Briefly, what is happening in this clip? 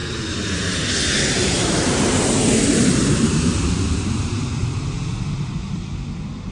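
Jet engines of a four-engined Boeing 747 airliner on final approach.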